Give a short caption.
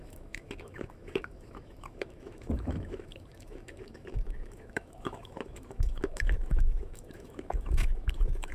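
Crunching and chewing of slate bars coated in a creamy clay paste: many sharp, irregular crunches, with clusters of low thudding chews.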